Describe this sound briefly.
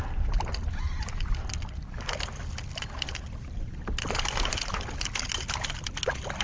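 Hooked speckled trout splashing and thrashing at the water's surface beside a kayak as it is reeled in, a run of short splashy slaps.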